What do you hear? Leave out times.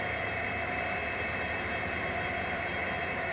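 Indian Railways WDG4 diesel-electric locomotive running as it moves slowly past, its EMD two-stroke diesel engine giving a steady drone with a high steady tone over it. The sound grows gradually louder as the locomotive draws near.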